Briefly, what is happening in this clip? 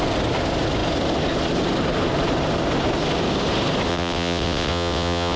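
Go-kart driven at racing speed, its engine noise mixed with wind rushing over the onboard camera's microphone in a steady, loud noise.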